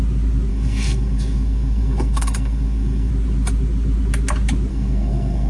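Sharp clicks from the Audi D3 S8's MMI control knob and buttons as the air suspension setting is switched to lift, including a short run of rapid ticks from the knob turning, over a steady low hum. A faint steady tone starts near the end.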